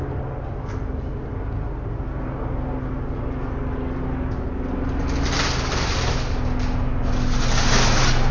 asakusa, tokyo - bamboo sticks, wind, few steps on an empty street
Tokyo, Japan